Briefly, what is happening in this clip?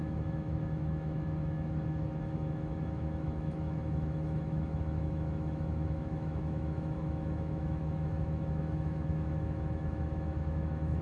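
Airbus A320 cabin noise in flight, heard from a seat over the wing: a steady drone of the engines and rushing air, with several held hums over it.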